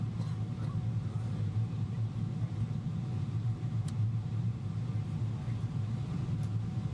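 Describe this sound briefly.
Cabin noise of a Boeing 777-200ER on approach: the steady low rumble of its GE90 engines and the airflow, heard from a window seat.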